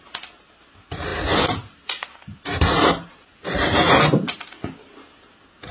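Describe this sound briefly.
Hand gouge cutting into wood, hollowing a bowl.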